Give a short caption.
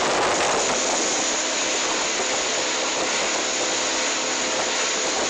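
Small fishing boat's engine running steadily under way, a constant hum with water rushing along the hull.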